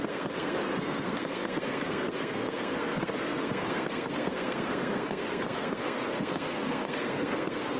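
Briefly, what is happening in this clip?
Fireworks display of cake batteries firing, a rapid, unbroken stream of shots and aerial bursts with no pauses.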